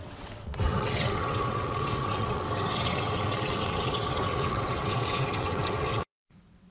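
Tap water running steadily into a metal basin of live superworms as they are washed by hand. The water starts about half a second in and cuts off abruptly near the end.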